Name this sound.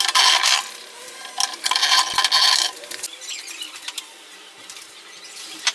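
sheet metal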